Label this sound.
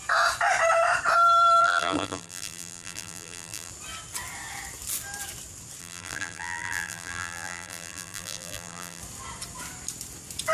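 rooster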